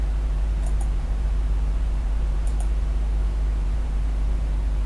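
Computer mouse clicks: three click pairs about two seconds apart, each a quick press and release. Under them is a steady low electrical hum.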